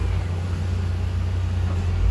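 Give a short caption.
Heavy diesel engine of a wheel loader running under load as it pushes stone into the water, revving up and back down a few times with a rising-and-falling whine, over the engine of a dump truck drawing up behind it. A few sharp knocks stand out.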